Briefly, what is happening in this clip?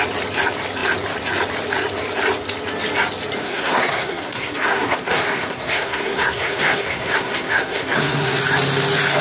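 Spice paste sizzling as it fries in oil in a metal karahi, while a spatula stirs and scrapes the pan in many short strokes.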